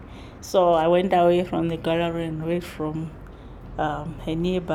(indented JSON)
{
  "title": "NGZ back-yard, Makokoba, Bulawayo, Zimbabwe - Nonhlanhla - you got your hands you can survive…",
  "date": "2012-10-26 16:37:00",
  "description": "With nineteen, Nonhlanhla won an award in the Anglo-American Arts Exhibition. Respect and recognition brought customers to her studio; she was one of the few women being fortunate making a living of her work. And even through difficult times, she always managed to support herself and her family through her artwork.",
  "latitude": "-20.15",
  "longitude": "28.58",
  "altitude": "1351",
  "timezone": "Africa/Harare"
}